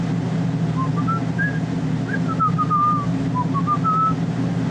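A person whistling a tune: short gliding notes in loose phrases, over a steady low hum.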